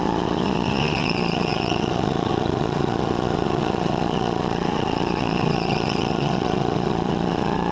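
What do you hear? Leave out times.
Indoor go-kart's small petrol engine, heard close from on board, its revs rising and falling through the corners.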